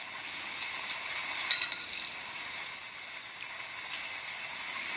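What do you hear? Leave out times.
Steady hiss of falling rain.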